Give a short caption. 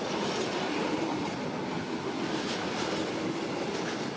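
Intermodal freight train of pocket wagons carrying lorry trailers rolling past close by: a steady loud rumble of wheels on rail with repeated clickety-clack over the rail joints.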